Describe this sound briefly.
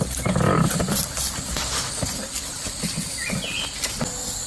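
Footsteps on a dirt forest trail with rustling vegetation, in uneven clusters.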